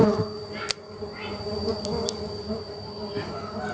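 Stingless bees (Tetragonula laeviceps and biroi × laeviceps hybrids) buzzing steadily around an opened hive box during a honey harvest, with a couple of sharp clicks in the first second as a knife works at the honey pots.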